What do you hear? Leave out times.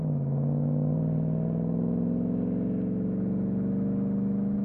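Ram 1500 TRX's supercharged 6.2-litre Hemi V8 accelerating hard.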